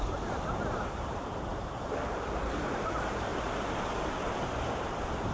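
Ocean surf breaking and washing against the rocks of a jetty in a steady, even rush, with wind buffeting the microphone.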